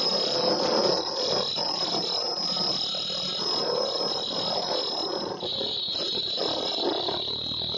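Tie-on flat mask welding machine with its mask conveyor running: an uneven mechanical clatter under a constant high-pitched whine, the whine changing pitch slightly about five seconds in.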